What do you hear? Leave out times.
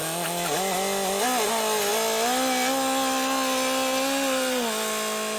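Telehandler engine running at high revs, its pitch rising and falling again and again as the throttle and boom hydraulics are worked to lift hay bales with the grapple.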